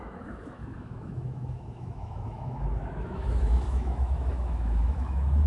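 Ford Mustang Shelby GT350's 5.2-litre flat-plane-crank V8 accelerating away, a deep exhaust rumble that swells about halfway through.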